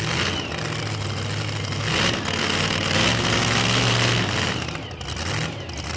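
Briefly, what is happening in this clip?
Supercharged engine of a two-wheel-drive pulling truck at full throttle under load as it drags the sled.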